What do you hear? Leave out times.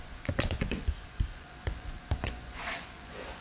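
Typing on a computer keyboard.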